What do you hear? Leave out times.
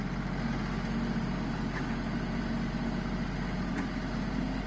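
Diesel engine of an LS compact tractor running steadily at working speed while it drags a box blade through loose dirt.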